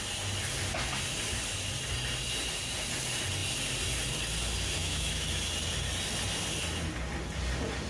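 Kanom buang batter hissing and scraping as it is spread thin across a hot flat iron griddle. The hiss stops about three-quarters of the way through, when the spreading ends. A single sharp tap sounds about a second in.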